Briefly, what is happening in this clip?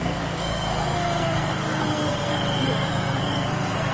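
Battery-powered carving tool running steadily as it cuts into a block of ice.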